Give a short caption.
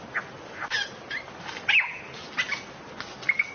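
Male lyrebird singing in display: a string of short, sharp, downward-sweeping calls and clicks.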